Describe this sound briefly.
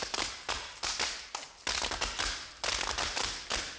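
Several tap dancers' shoes striking a wooden stage floor in fast, dense, unaccompanied tap rhythms.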